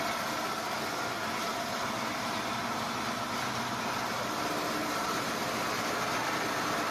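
Pneumatic garlic peeling machine and its compressed-air supply running: a steady machine drone with a hiss of air, growing a little louder near the end as the garlic cloves are blown about in the bowl.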